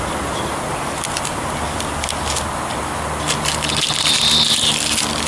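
Plastic candy wrapper crinkling and crackling as it is worked open by hand, in scattered sharp crackles that grow thickest about three and a half to four and a half seconds in.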